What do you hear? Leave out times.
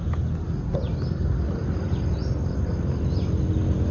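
Outdoor rural ambience.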